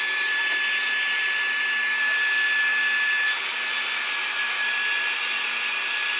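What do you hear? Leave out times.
Small handheld heat gun running steadily over wet epoxy resin, its fan motor giving a high whine over a rush of air.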